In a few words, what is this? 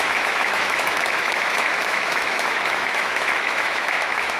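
applause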